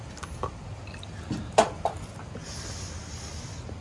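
A person chewing a mouthful of pizza close to the microphone: faint soft mouth sounds with a few small clicks, one sharper click a little under two seconds in.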